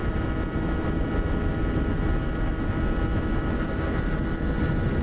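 Wind buffeting the microphone of a moving motorcycle, with the steady high-revving note of a 50cc two-stroke engine held at speed underneath.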